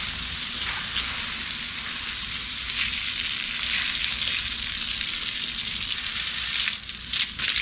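Garden hose spraying water onto a concrete kennel floor, a steady hiss that breaks up and turns uneven about seven seconds in.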